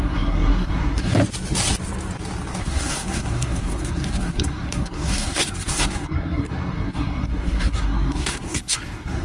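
Steady low hum of a parked car's cabin, with a few short, sharp clicks and crinkles of takeaway food packaging being handled.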